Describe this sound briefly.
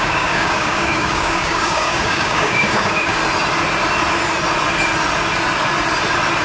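Pacific National 81 class diesel locomotives approach hauling a grain train.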